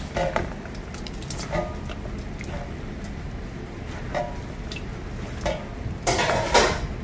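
Rubber-gloved hands tossing seasoned blanched spinach in a stainless steel bowl: wet squishing and rustling in a few short bursts, with a longer, louder spell of tossing near the end.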